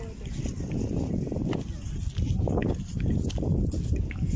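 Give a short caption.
Indistinct voices of people on a beach, heard over a low, uneven rumble.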